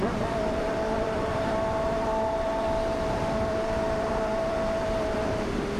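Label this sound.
motorcycle engine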